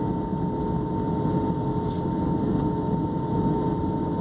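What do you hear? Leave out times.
Jet airliner cabin noise while taxiing at idle power: a steady engine rumble and airflow hiss with two steady whining tones over it.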